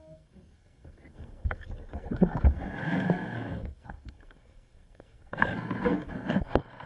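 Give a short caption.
Bathwater splashing and sloshing around a GoPro as a child plays with it in the tub, in two spells.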